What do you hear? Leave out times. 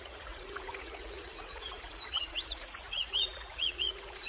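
Forest birds singing in two long bouts of rapid, high trilled phrases, with a few short chirps between them, over a faint steady stream.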